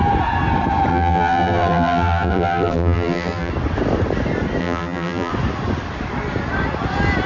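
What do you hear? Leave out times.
Fire engine siren wailing. It rises quickly.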